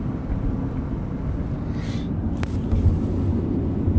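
Road and engine rumble inside a moving vehicle's cabin, steady and low, with a brief hiss about two seconds in.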